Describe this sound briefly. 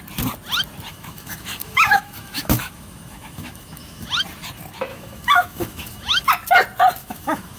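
Pug barking in short, sharp yaps at irregular intervals, each dropping in pitch, while it plays with a balloon, with a few sharp knocks mixed in.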